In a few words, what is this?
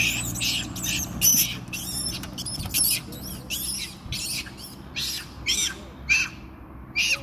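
animal calls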